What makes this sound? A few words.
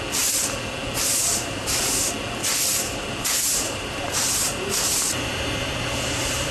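hiss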